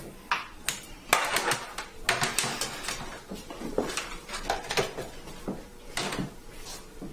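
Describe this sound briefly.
Small hard household objects clattering and clinking as they are handled and knocked together on a nightstand, a quick irregular run of sharp knocks throughout.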